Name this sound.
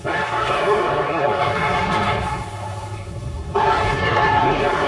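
train horn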